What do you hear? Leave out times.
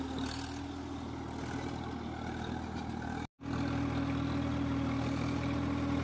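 Swaraj 855 tractor's diesel engine running steadily under load while working a rotavator through the soil.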